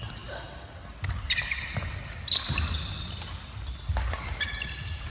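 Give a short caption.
Badminton doubles rally on a wooden court: a string of sharp racket hits on the shuttlecock, mixed with short high squeaks of court shoes on the floor.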